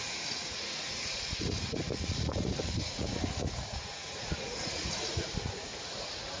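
Electric sheep-shearing handpiece on an overhead-drive shearing machine running steadily as a lamb is shorn. A run of dull knocks and thumps, the loudest sounds, comes about one to three seconds in.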